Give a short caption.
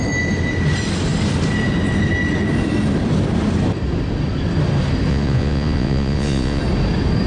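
Freight cars rolling past on the rails, a steady rumble of wheels on track with high squeals from the wheels coming and going.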